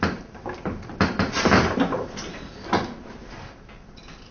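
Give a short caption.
A door being handled and footsteps: faint knocks and clicks.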